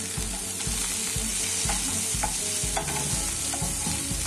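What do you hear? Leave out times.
Sliced onions sizzling in hot oil in a nonstick kadai, with steady hissing and a spatula stirring them and clicking and scraping against the pan now and then.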